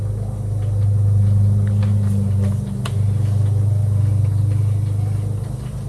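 Steady low hum, a little louder through the middle, with a few faint clicks of someone chewing a bite of breaded, air-fried mozzarella stick.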